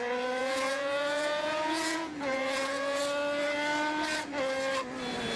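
Motorcycle engine pulling through traffic. Its pitch climbs and drops back three times as the rider changes up through the gears, then the revs fall away near the end as he eases off the throttle.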